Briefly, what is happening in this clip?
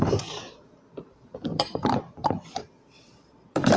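Irregular clinks and knocks of a spoon against a glass food container, a plate and a metal cooking pot as rice and food are packed into the container, with a couple of longer scraping sounds.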